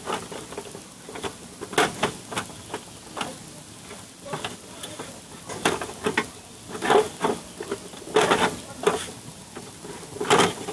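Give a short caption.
Irregular clicks, taps and light scraping of hands handling and pressing on the plastic housing of an Elgin sewing machine, with a few sharper knocks among them.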